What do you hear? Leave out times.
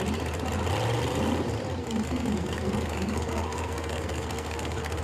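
Four-wheel-drive pulling truck engine held at high revs under load with a steady, slightly wavering pitch.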